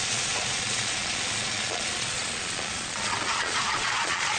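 Risotto sizzling in a hot stainless steel sauté pan just after chicken stock has been poured in. About three seconds in, a metal utensil starts stirring and scraping through the rice, and the sound gets louder.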